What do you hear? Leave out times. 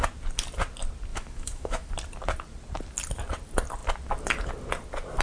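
Close-miked chewing of a mouthful of chicken biryani rice eaten by hand.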